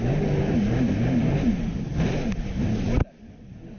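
Jet ski engine running at speed, its pitch wavering up and down; just over three seconds in the sound cuts off suddenly and stays much quieter.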